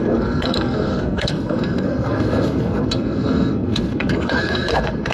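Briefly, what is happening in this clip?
Irregular sharp metallic clicks and clinks of a wrench working a tight nut on an Isuzu Trooper's carburetor mounting, coming in clusters.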